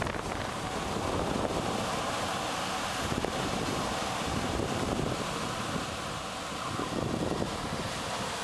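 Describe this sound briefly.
Hurricane wind blowing in strong gusts and buffeting the microphone.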